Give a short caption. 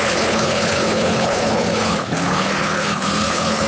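Supercharged engine of a burnout panel van held at high revs, its pitch rising and falling again and again, over the continuous noise and squeal of the rear tyres spinning in place.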